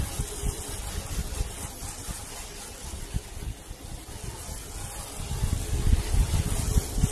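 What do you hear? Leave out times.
Outdoor ambience of birds chirping over a low rumble, including a quick run of chirps; after a sudden cut, a louder steady rushing hiss takes over.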